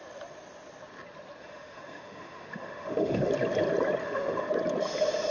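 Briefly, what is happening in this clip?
A scuba diver's regulator breathing underwater.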